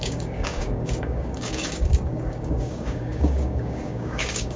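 Plastic candy wrappers rustling and crinkling as they are handled and opened, with a sharper crackle near the end and a couple of faint low bumps.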